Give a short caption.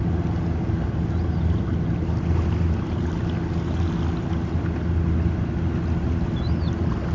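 A steady low motor drone with an even hum, unchanging throughout, and a few faint short high chirps.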